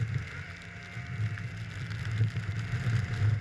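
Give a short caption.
Snowmobile engine and track running under way, with a steady low hum.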